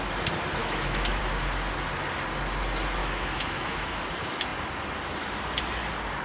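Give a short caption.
Steady outdoor background of wind and distant traffic.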